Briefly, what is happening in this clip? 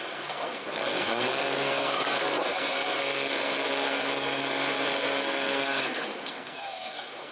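Diesel engine of a heavily loaded log truck running under load.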